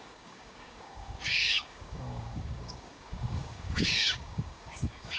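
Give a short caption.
Leopard cub crying.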